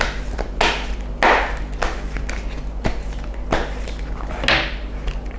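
A deck of tarot cards being shuffled by hand: irregular sharp taps of the cards against each other, with short swishes as they slide.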